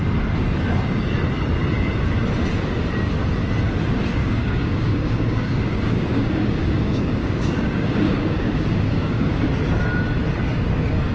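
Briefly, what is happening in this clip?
Norfolk Southern intermodal freight train's container-laden well cars rolling past: a steady rumble of steel wheels on rail, with some clickety-clack.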